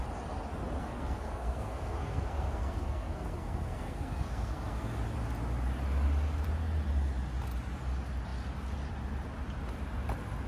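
Steady road traffic noise from cars driving round a roundabout, a continuous low rumble that swells about six seconds in as a vehicle passes closer.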